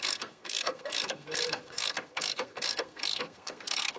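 Hand socket ratchet clicking in quick repeated strokes, about two to three a second, as a rear steering box mounting bolt is backed out of the truck frame.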